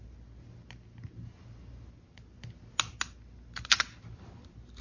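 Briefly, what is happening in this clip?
Stationery handled on a desk while journaling.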